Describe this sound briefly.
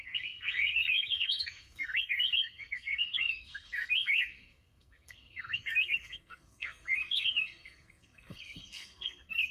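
Black-crested bulbul singing.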